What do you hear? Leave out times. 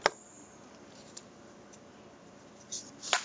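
A few brief clicks and rustles of handling at a desk or lectern.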